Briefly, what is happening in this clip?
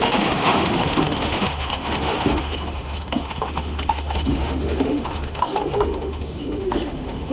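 Domestic pigeons cooing, many rounded coos overlapping and repeating throughout, with scattered clicks and rustles from a bird being handled and its wing spread. A steady low hum runs underneath.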